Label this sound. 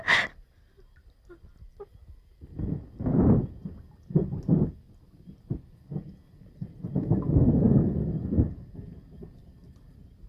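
breathing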